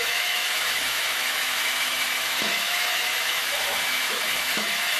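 A robot's ball-shooting flywheel and motors running with a steady whirring hiss. Two short thumps come about two seconds apart.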